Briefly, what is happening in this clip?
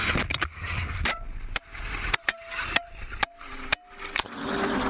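Steady road and engine noise of a car being driven.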